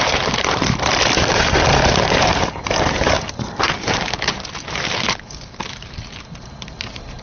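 Packaging crinkling as it is handled, for about five seconds, followed by a few light clicks and taps.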